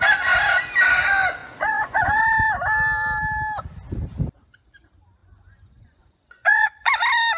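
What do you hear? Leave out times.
Domestic roosters crowing, about six cock-a-doodle-doos one after another with short pauses between, each call ending in a falling note.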